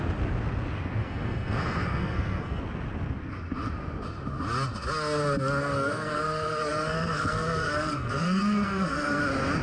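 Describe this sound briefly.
Motocross bike engine being ridden, revving up and down repeatedly under a dense rumble.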